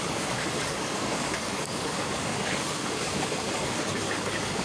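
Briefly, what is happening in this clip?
EH500 electric locomotive passing under dynamic braking.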